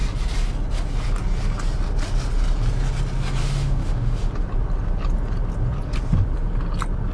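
Steady low rumble inside a Jeep's cabin with the engine running, under close-up chewing, mouth clicks and a paper napkin rustling.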